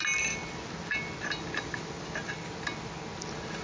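Steel bolts clinking against a metal flange bearing and base plate as they are set into the mounting holes. A ringing clink comes about a quarter second in, followed by several lighter clicks and taps.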